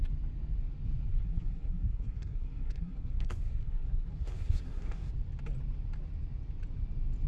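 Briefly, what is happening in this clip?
Vehicle engine and road noise heard from inside the cab while driving, a steady low rumble with scattered rattles and clicks from the cabin.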